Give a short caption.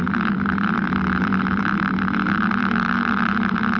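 Motor of the small aircraft carrying the camera, running steadily in flight with a constant hum.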